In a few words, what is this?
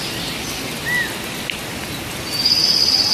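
birds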